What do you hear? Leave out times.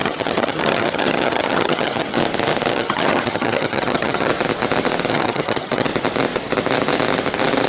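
Firecrackers set off from a fireworks-carrying balloon, crackling in a dense, irregular run of sharp pops.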